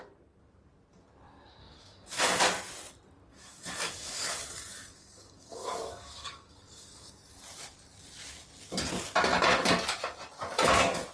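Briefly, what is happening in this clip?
Iron parts of a folding charcoal barbecue grill being handled: irregular metal knocks and clatter with some scraping as the legs are opened and the charcoal tray is set in place.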